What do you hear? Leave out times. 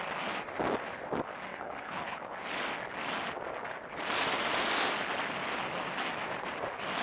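Wind rushing over a helmet-mounted camera's microphone as the horse gallops.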